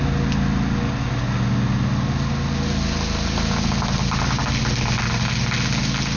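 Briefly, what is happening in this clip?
Mentos-and-Diet-Coke geyser from a one-liter bottle.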